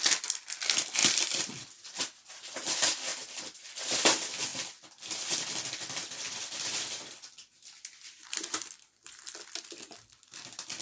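Clear plastic packaging crinkling and rustling as it is handled and pulled open. The crackling is dense for the first two-thirds, then thins out to scattered light rustles and small clicks near the end.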